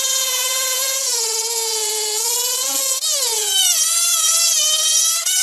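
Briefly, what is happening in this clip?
Handheld rotary tool with a sanding drum running at high speed: a loud, high whine whose pitch wavers and sags as the drum is pressed against a phone's metal frame strip and plastic back cover.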